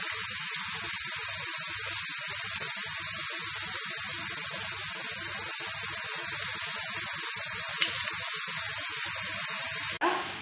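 Thin potato slices deep-frying in oil on high heat in an iron kadhai: a steady, even sizzle that stops abruptly near the end.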